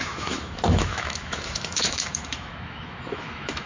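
A single dull thump about a second in, followed by a few light clicks and taps, as the cocked cannon of a 1961 Deluxe Topper Tiger Joe toy tank fires a plastic shell.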